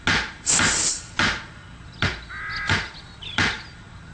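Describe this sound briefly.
Hammer knocking on wood, about a dozen sharp blows at an uneven pace, as a wooden bench is nailed together.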